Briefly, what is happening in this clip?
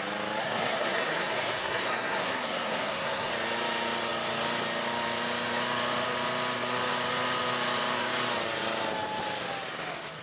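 Snowmobile engine running while riding through snow.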